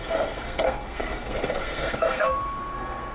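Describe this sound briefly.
The inner chassis of a Ugreen DXP4800 Plus NAS sliding out of its outer case.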